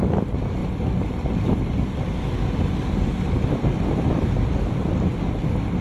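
Wind buffeting the action camera's microphone as a road bike rides at about 35 km/h, a steady low rumble.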